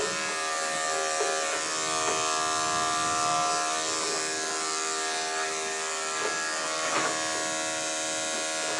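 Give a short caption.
Corded electric dog grooming clippers buzzing steadily as the blade cuts through a small dog's coat.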